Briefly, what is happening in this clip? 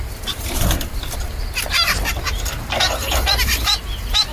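Small aviary birds chirping: scattered short calls and chirps from finches, with a few low thumps.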